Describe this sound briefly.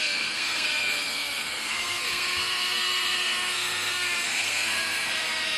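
Dremel rotary tool running a small flat wire wheel brush against the back of a mirror, scrubbing off the silver backing paint. A steady high motor whine over a scratchy hiss, its pitch wavering a little throughout.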